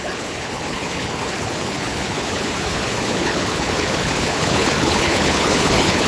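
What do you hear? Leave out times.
Whitewater of a rocky mountain creek rushing over boulders.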